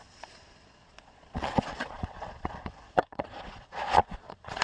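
Footsteps and clothing brushing through tall grass and weeds as a person walks uphill: irregular swishing and rustling, starting about one and a half seconds in.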